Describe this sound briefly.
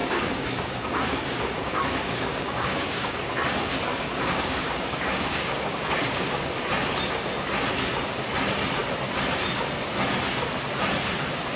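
Paper cup forming machine with a hot-air sealing unit running at speed, a steady, rhythmic mechanical clatter of evenly repeating strokes as it forms cups.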